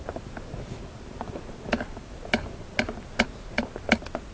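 Hot stove with beef fat boiled over onto its top, crackling and popping in irregular sharp ticks. The pops are faint at first and come louder and more often, two or three a second, from about halfway through.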